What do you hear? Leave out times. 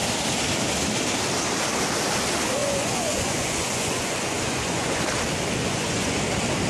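Ocean surf breaking and washing through shallow water: a loud, steady rushing that swells a few times as waves come in.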